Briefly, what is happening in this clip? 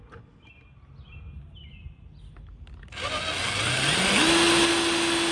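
Ridgid cordless drill drilling a hole in a Honda HRX mower deck beside the rear wheel.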